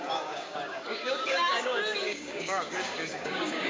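Chatter: several voices talking over one another, with no single speaker clear. No distinct non-speech sound stands out.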